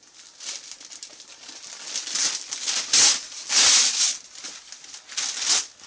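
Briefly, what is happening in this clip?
Wrapping paper being torn and crumpled off a large gift box by a small child.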